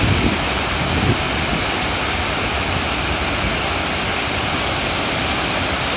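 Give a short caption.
Waterfall pouring over a stone weir into a pool: a steady, even rush of falling water.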